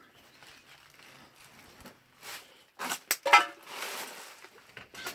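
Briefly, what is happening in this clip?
Wooden planks and boards knocking and scraping as they are handled.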